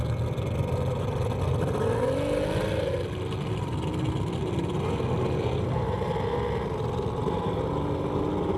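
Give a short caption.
Mercury outboard on a tunnel-hull race boat running at racing speed, its engine note falling and rising as it works through turns.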